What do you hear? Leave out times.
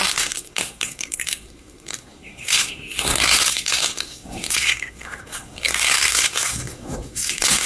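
Dried clay churro models squeezed and torn apart by hand, cracking and crunching in dense runs of short, irregular crackles.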